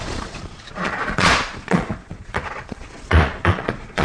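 Plastic push-clips of a 2019+ Toyota RAV4's liftgate interior trim panel popping loose as the panel is pulled off by hand: several sharp snaps, with some rustle of the plastic between them.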